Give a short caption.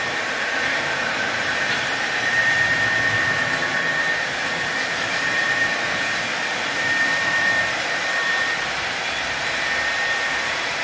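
HO scale model freight train running along the track: a steady rolling hiss with a thin high whine.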